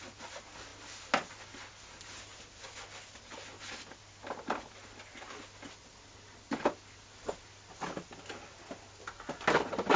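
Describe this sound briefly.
Microfiber cloth wiping and rubbing over the hard plastic of an electric lawn mower's grass box, with scattered light knocks and taps of the plastic being handled.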